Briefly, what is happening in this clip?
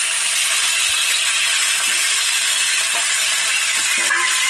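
Fish heads sizzling steadily as they fry in hot oil in a steel wok, with a few light clinks.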